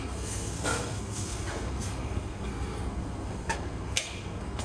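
A plug-in three-lamp socket tester being handled and pushed into a three-pin wall socket, giving several short plastic clicks, the sharpest about four seconds in, over a steady background hiss and hum. The electrician is testing each socket's wiring.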